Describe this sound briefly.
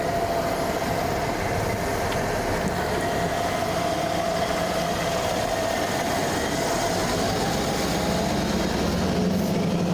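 A car running steadily: a low engine hum over an even noise bed.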